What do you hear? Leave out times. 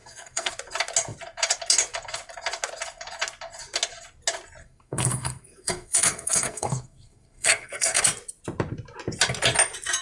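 Scattered clicks, taps and light rattles of hand tools and metal parts being handled on a small petrol generator.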